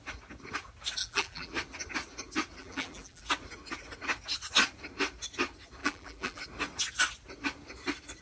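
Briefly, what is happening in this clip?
Close-miked chewing with the mouth closed.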